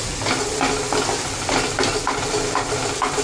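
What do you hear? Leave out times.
Chopped onion and tomato sizzling in a nonstick frying pan, cooking down for a masala base. A spatula scrapes and taps across the pan in quick runs of strokes as it is stirred.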